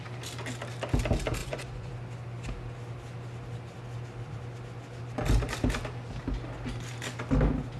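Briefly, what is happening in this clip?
Trigger spray bottle of glass cleaner spritzing in a few short bursts onto a leather steering wheel.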